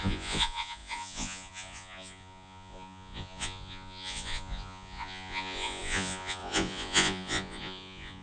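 Irregular small clicks and knocks mixed with water splashing, the sounds of fishing gear being handled in a small boat on the water.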